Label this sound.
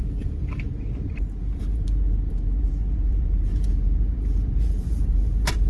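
paper wrapper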